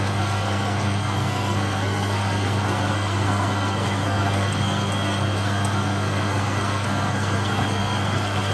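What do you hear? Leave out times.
Beko WMB81341LS washing machine's pump running with a steady low hum as water pours and swirls through it.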